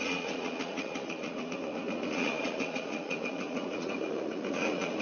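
KTM RC 390's single-cylinder engine running steadily with an even, slightly wavering note.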